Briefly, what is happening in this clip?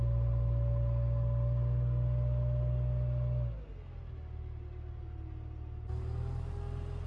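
JCB backhoe loader's diesel engine running, heard from inside the cab as the machine drives, its pitch rising and falling as the revs change.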